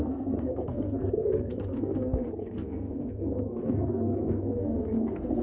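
A group of domestic high-flyer pigeons cooing together, many low coos overlapping continuously. There are a few faint clicks among the coos.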